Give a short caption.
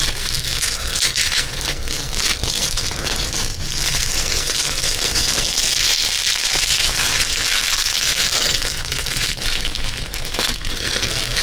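Bubble-wrap pouch being crinkled and squeezed in the hands.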